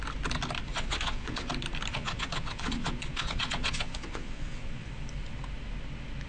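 Typing on a computer keyboard: a quick run of keystrokes that stops a little past halfway through, over a steady low hum.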